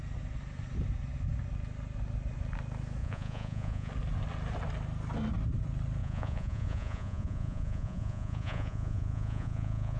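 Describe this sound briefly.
An off-road 4x4's engine runs at low revs as the vehicle crawls over a rocky trail, with occasional knocks and scrapes from the stones.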